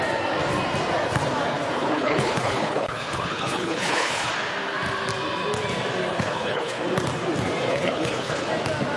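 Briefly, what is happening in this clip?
Handballs bouncing repeatedly on the floor of a large sports hall, over continuous chatter of children's voices.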